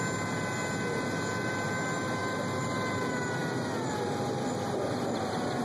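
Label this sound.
RC plane motor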